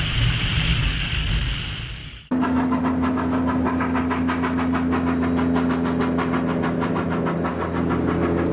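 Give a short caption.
Narrow-gauge coal-fired steam train running: a steady rush of moving-train noise that grows slowly louder.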